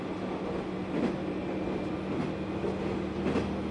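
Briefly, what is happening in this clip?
Onboard running sound of a KiHa 120 diesel railcar under way: a steady diesel engine drone with wheels clicking over rail joints, heard from inside the car.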